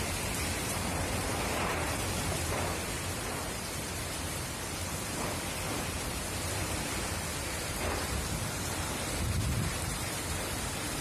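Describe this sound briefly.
Tropical cyclone wind and heavy rain making a steady hiss, with several short low thumps of gusts hitting the microphone.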